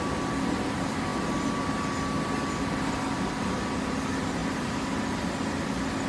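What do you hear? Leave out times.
Horizontal hydraulic baler running: a steady mechanical drone with a low hum and a faint higher whine that comes and goes.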